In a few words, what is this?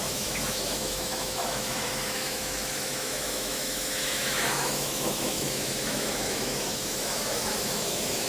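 pressure washer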